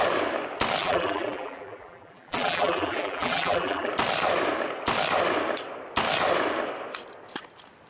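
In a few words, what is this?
rifle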